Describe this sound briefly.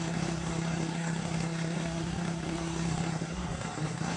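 Engine running steadily with road and wind noise, heard from inside a moving vehicle.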